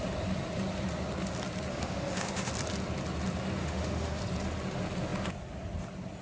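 Cooking fire under a large steaming pot, a steady low rumble with a few faint crackles about two seconds in; it drops quieter near the end.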